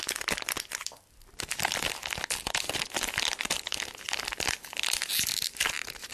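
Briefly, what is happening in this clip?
Toy packaging being unwrapped by hand close to the microphone. Scattered clicks and rustles come first.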